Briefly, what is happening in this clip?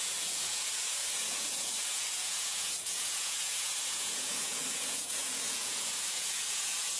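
Gravity-feed paint spray gun hissing steadily with compressed air as it sprays paint.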